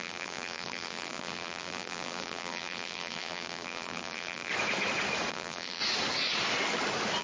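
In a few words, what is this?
birds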